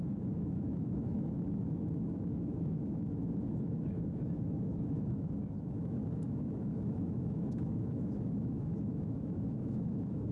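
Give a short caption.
Steady, loud engine and airflow noise heard inside the passenger cabin of an Airbus A330-300 during its climb after takeoff.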